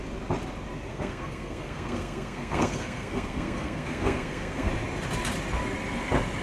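Vintage electric tramcar running along its track, its wheels giving irregular sharp knocks over rail joints against a steady running rumble. A faint high steady tone joins about four and a half seconds in.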